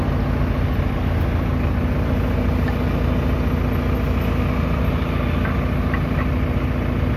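A JCB 3DX backhoe loader's diesel engine idling steadily.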